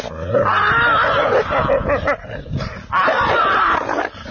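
A large dog and wolves growling in a fight, in two long bouts, the second starting about two and a half seconds in.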